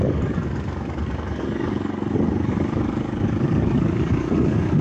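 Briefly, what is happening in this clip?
Motor vehicle running along a road: steady engine hum and road noise.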